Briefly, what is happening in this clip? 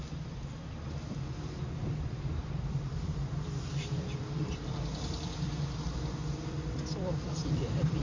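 Car engine and road noise heard from inside the cabin while driving slowly, a steady low rumble.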